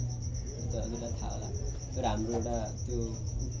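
A man talking over a steady, rapidly pulsing high-pitched chirp, like an insect, and a low steady hum.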